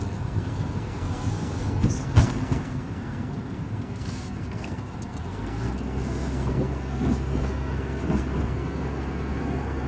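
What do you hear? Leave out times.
Car engine and road noise heard from inside the cabin while driving, a steady low rumble.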